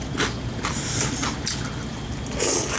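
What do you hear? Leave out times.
Close-miked chewing of crunchy kimchi vegetables: irregular wet crunches and mouth sounds.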